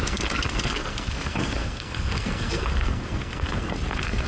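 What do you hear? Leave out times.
Mountain bike riding down a trail: wind buffeting the microphone as a steady low rumble, with the tyres on the ground and many short clicks and knocks of the bike rattling over the rough surface.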